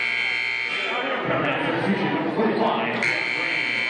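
Basketball arena buzzer sounding a steady buzz that cuts off about a second in, then sounds again near the end, over crowd chatter.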